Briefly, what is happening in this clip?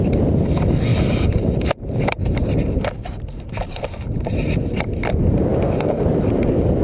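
Wind rushing over a camera microphone as a paraglider flies. A loud, rumbling buffeting.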